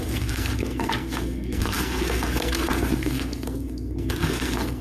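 Spatula stirring a thick casserole mix with frozen broccoli florets in a large enamel roasting pan: irregular squishing and rustling with a few light scrapes and clicks against the pan.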